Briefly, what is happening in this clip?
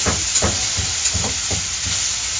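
Food sizzling steadily in a frying pan.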